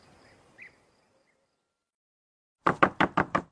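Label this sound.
knocking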